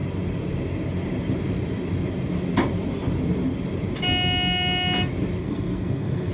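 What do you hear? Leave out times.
A passenger train heard from its driver's cab as it pulls away and picks up speed.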